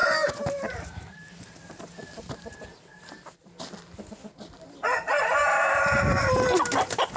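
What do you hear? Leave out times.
Roosters crowing.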